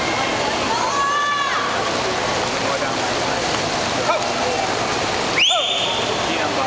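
Spectators cheering and shouting in an indoor pool hall, a dense, continuous noise. Near the end come two loud, shrill whistles, each sweeping quickly up and then holding one high note.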